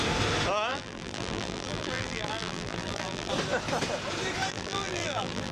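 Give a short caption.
Passenger train running on its track, heard from inside the car: a steady running noise with scattered clicks from the wheels.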